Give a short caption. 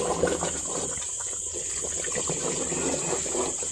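Meat curry bubbling in a metal pot while a ladle stirs it, beginning after a moment's silence.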